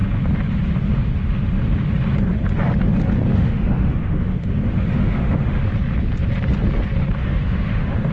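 Wind buffeting the camera microphone as a mountain bike rolls along a dirt trail, a steady low rumble. Tyre noise on the dirt runs under it, with scattered small clicks and rattles.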